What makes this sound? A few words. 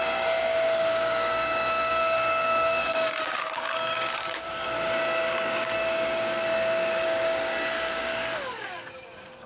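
log splitter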